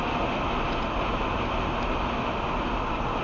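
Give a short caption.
Steady whooshing wind noise inside a Ford SUV's closed cabin at highway speed, about 110 km/h, picked up by a dash cam's built-in microphone.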